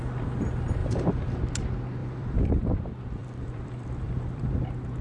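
Wind buffeting the camera microphone, giving a loud, uneven low rumble, with a steady low hum underneath.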